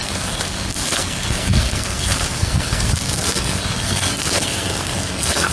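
Rubber wellington boots squelching and sucking in thick wet mud as the feet are worked and pulled, a wet squelch every second or so. A few heavier low thuds come in the middle.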